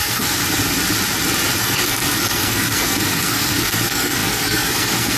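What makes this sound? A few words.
frying pan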